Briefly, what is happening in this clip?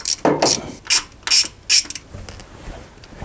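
Hand ratchet being worked back and forth to undo the screw holding the speedometer cable on the gearbox.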